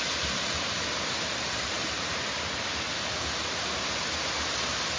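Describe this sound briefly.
Loud, steady rush of falling water from Tsuzumi-ga-taki, the 'drum' waterfall of the Nunobiki Falls.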